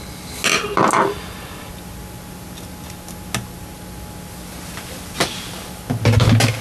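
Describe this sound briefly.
Metal scraping and clicking as a small pick pries apart the scored aluminium can of an old electrolytic capacitor to free its top and expose the internal leads.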